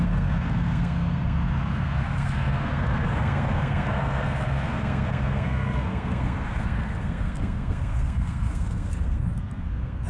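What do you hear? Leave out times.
Road traffic.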